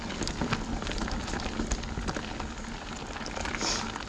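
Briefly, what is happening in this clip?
Mountain bike ridden fast down a dirt singletrack.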